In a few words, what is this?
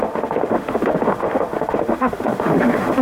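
horse hooves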